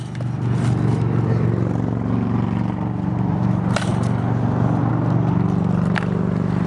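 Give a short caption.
Skateboards rolling on rough concrete, broken by repeated sharp clacks and knocks of boards popping, hitting the ledge and landing.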